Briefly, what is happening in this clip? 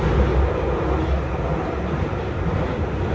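London Underground Northern line 1995-stock train running at speed through a tube tunnel, heard from inside the carriage: a steady rumble of wheels on rail with some clickety-clack.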